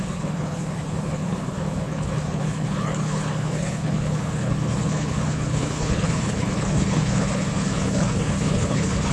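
Bulk freighter's diesel engines running with a steady low drone as the ship's stern passes close by.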